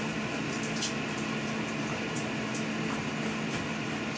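Redstone ceramic space heater running on high, its fan blowing a steady rush of air with a low, even hum.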